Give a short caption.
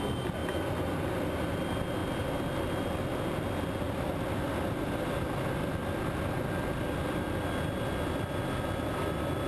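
Helicopter engine and main rotor running steadily, heard loud from aboard the helicopter, with a few faint steady high whines over the noise.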